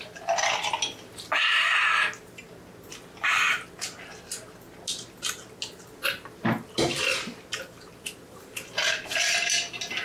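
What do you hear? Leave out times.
Eating and drinking mouth sounds: chewing, lip smacking and gulps of water from a glass mug, in a string of short noisy bursts.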